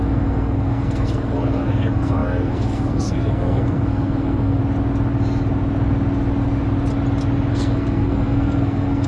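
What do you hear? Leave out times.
Cabin sound of a GMC Sierra 1500's 6.2-litre V8 pulling steadily in sixth gear at light throttle up a grade while towing a heavy travel trailer, blended with road and tyre noise. The drone is even throughout, with no shift or change in engine speed.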